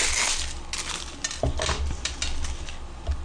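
Hands handling a plastic-wrapped jar of texture paste: a short crinkling rustle at the start, then a few small sharp clicks and taps about one and a half seconds in.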